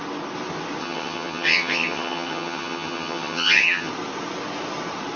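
Cockatiel calling in short chirps, a pair about one and a half seconds in and another pair about three and a half seconds in, over a steady background hum.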